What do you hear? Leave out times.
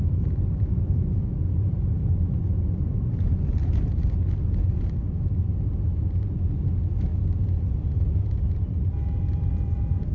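Steady low road and engine rumble heard from inside a moving vehicle's cabin. A vehicle horn sounds over it.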